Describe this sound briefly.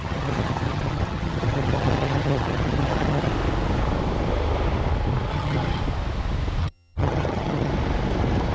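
A vehicle running on the road, heard from on board.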